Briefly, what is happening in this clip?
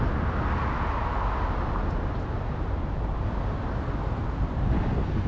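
Road traffic on a city street: a steady rumble of engines and tyres, with vehicles swelling past and fading now and then.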